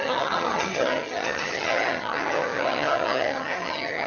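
Crowd chatter: many people talking at once in a room, the voices overlapping into a steady murmur with no single voice standing out.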